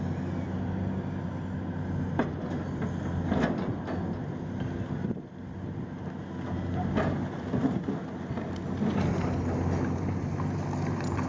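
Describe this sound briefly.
Liebherr R954C high-reach demolition excavator's diesel engine running steadily, overlaid by spells of cracking and crunching as its demolition jaws bite through concrete and rubble falls from the upper floors.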